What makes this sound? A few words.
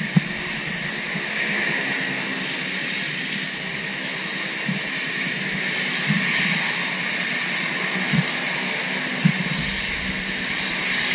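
seaplane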